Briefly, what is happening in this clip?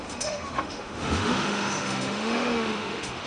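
Ford Granada Mk1 car engine running, with a few sharp clicks over it.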